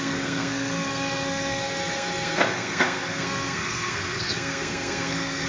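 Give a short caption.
Gerber Sabre CNC router cutting a sheet of board, its spindle and dust extraction giving a steady whir.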